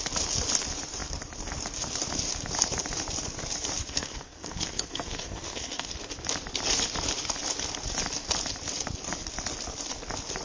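Bicycle tyres rolling over a rough, stony track, a dense crackle and crunch of grit under the wheels with the bike rattling over the bumps.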